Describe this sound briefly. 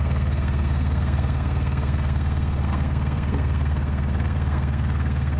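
DAF XF 480 truck's diesel engine running at a steady speed, driving the hydraulics of the truck-mounted Kennis 14R loader crane.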